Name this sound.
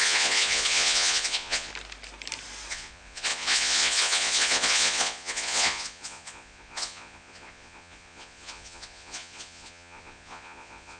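plastic bag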